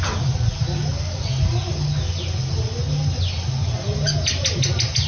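Birds calling with short falling chirps, then a quick run of about ten clicking notes about four seconds in, over a steady low hum.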